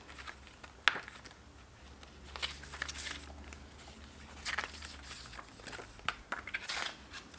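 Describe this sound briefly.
Paper and card rustling with light handling clicks as the pages of a CD media book's booklet are turned.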